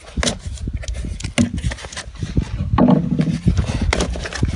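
Knife blade slitting the packing tape on a small cardboard box, then the cardboard flaps being pried open, with scraping and three sharp clicks.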